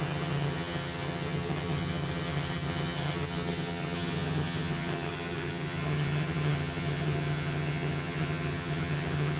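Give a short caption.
Terex T560 truck crane's engine running at raised speed to drive the hydraulics while the boom is raised and swung.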